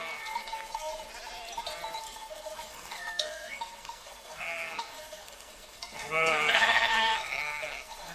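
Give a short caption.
Sheep and lambs bleating over and over, several animals calling.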